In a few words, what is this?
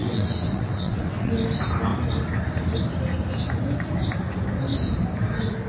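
bird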